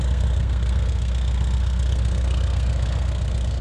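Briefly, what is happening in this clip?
Piston engine and propeller of a Van's RV homebuilt light aircraft running at low taxi power with a steady, even pulsing.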